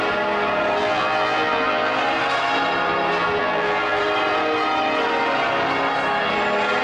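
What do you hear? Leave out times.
Change ringing on the heavy ring of 13 church bells (tenor 82 cwt, in A♭) in the cathedral tower, heard from outside: many bells struck in turn in a steady, unbroken stream of overlapping tones.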